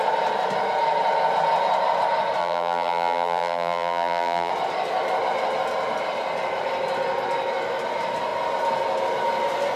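Lionel model train running on three-rail track, a steady whirring rumble of motor and wheels that holds even throughout.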